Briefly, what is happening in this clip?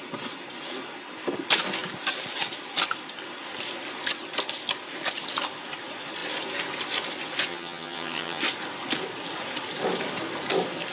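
Steady rain falling.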